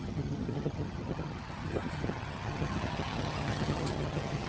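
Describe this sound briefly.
Traffic on a multi-lane city street, cars and vans passing with a few louder swells, under wind rumbling on the microphone.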